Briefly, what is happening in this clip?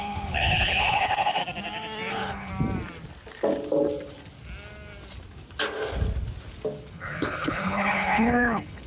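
Zwartbles sheep bleating: a run of separate calls from several animals, some overlapping.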